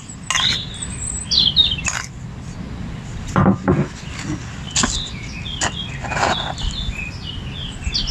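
Small birds chirping again and again, mixed with a few sharp clinks and knocks of a spoon against a small stainless steel pot as dried herbs are added, the loudest knocks about three and a half seconds in.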